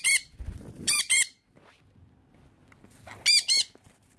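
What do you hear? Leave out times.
Sun conures screeching.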